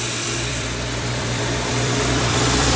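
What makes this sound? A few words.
RC excavator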